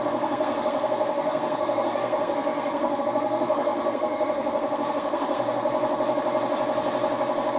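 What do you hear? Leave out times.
A motor-driven machine running at a constant speed, giving a steady hum with one strong mid-pitched tone and overtones that never changes.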